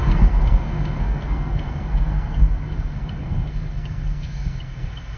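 Road and engine noise heard inside a moving car's cabin: a steady low rumble that eases off toward the end as the car slows. A faint regular ticking comes about three times a second.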